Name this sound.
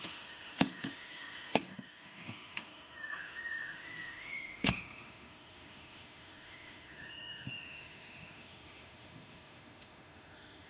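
clicks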